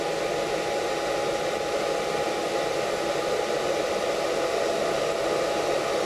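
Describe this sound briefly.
Handheld hair dryer running steadily on hot, a constant rush of air with a steady motor whine in it.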